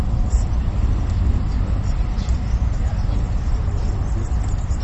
In this place were created community kitchen gardens.
Lisboa, Portugal, 3 December